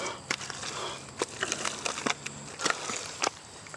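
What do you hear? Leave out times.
Bare hands digging and scooping in thick wet mud, making irregular squelches and sloshes as handfuls are pulled up and slapped aside.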